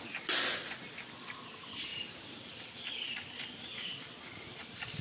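Insects droning steadily at a high pitch, with one short loud knock or rustle about half a second in and a few faint bird chirps in the middle.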